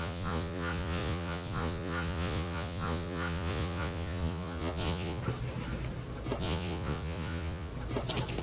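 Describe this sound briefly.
A dog's faint panting and snuffling close by: a scatter of soft, short breaths over a steady low hum.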